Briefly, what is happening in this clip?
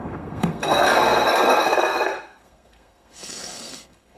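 Rain with a steady low engine hum.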